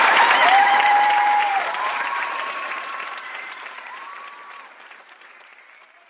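Theatre audience applauding, fading out steadily to silence over about five seconds.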